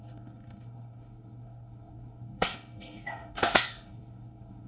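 Glock 19 pistol being dry-fired: one sharp click of the trigger breaking about two and a half seconds in, then about a second later two quick clacks of the slide being worked to reset the striker.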